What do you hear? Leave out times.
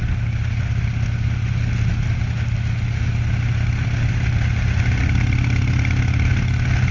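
Cruiser motorcycle engine running at a steady cruise on the open road.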